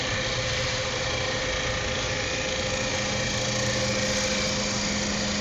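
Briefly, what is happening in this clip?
CNC woodworking lathe running, spinning a wooden billiard-table leg against its cutter, with a steady motor whine over continuous machine and cutting noise.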